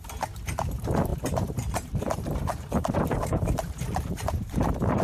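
Hooves of a Gelderland horse in harness clip-clopping at a steady pace, about three strikes a second, over a low rumble that swells a few times.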